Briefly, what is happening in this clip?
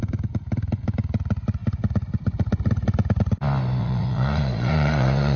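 Small four-stroke pit bike engines revving hard on a steep dirt hill climb, the revs rising and falling with the throttle.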